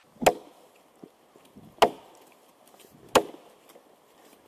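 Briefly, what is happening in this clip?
Axe chopping into felled logs to cut them to length.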